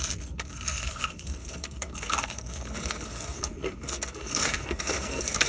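Close-up crunching and chewing of a fried chicken leg's crispy breaded skin: an irregular run of crackly crunches.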